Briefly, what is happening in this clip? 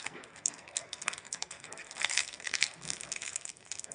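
Crinkling and tearing of a lollipop's wrapper being pulled off by hand.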